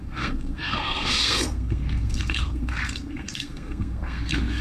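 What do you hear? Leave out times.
A man eating cup ramen noodles with chopsticks: close-up chewing with repeated slurps.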